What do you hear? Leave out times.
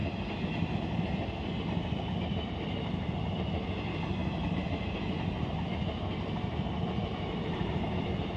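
An Indian Railways train hauled by twin electric locomotives passing close by: the steady rumble and wheel clatter of its coaches on the rails.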